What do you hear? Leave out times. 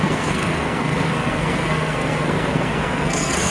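Passenger train running at a station: a steady rumble with a low hum.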